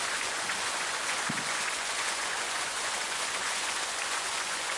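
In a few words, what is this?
applause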